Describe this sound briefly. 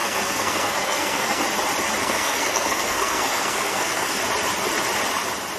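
Creek water rushing and splashing over rocks in small cascades: a steady hiss of running water.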